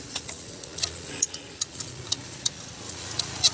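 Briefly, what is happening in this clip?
Engine fan on a worn water pump being rocked by hand, giving loose metallic clicks and knocks: the pump shaft bearing has play and the pump wobbles.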